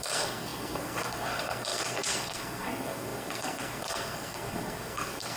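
Small, irregular clicks and ticks of a metal hex key working the steel screws of a red plastic cycling-shoe cleat, the screws being threaded in loosely. One sharper click comes under half a second in, then a quick run of clicks about two seconds in, and single ticks after that.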